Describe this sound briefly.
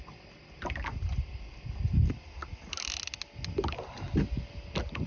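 Clicking and knocking of a fishing reel and tackle against the boat while a large flathead catfish is fought on a heavily bent rod.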